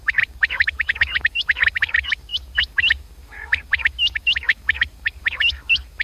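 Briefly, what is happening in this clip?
Common quail calls played from a lure recording used to draw in wild quail for trapping: many short, sharp calls in fast clusters, with hardly a pause, over a steady low hum.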